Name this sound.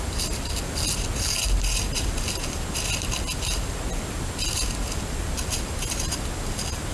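leaf rustle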